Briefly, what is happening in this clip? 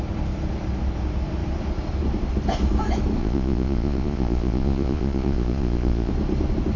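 The Caterpillar C13 ACERT diesel engine of a 2009 NABI 40-SFW transit bus, heard from the rear seat while the bus is under way.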